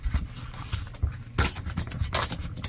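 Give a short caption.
Magazine paper being handled.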